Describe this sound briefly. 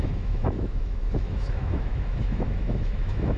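Ute driving slowly over a gravel campground track, a steady low rumble with small knocks and rattles from the road.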